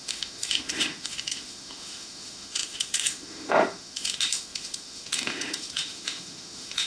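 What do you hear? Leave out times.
Light clicks, taps and scrapes of a plastic bracket and its nut-and-bolt hardware being handled against a metal pedal slide rail as wing nuts are undone.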